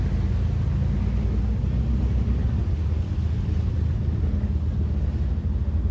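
Motor yacht's engines running under way as it pulls away, a steady low drone with the churn of its propeller wash.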